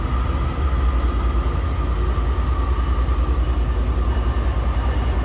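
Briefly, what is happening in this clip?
Amtrak Acela passenger train approaching along a station platform.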